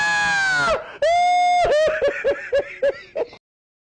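A person's voice screaming loud and high for about a second, then a second held cry that breaks into rapid bursts of laughter. The sound cuts off suddenly.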